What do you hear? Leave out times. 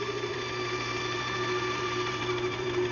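Bandsaw running with a steady hum while its blade cuts through the thumb of a mannequin hand.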